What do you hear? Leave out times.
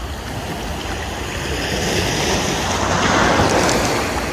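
A small wave washing up the pebble beach.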